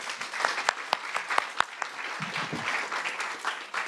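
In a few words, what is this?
audience applause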